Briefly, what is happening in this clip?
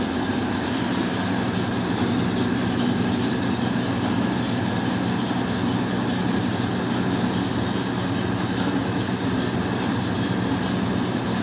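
24-inch stone flour mill (atta chakki) driven by a 10 hp electric motor, running with a steady mechanical drone and hum. It gets somewhat louder.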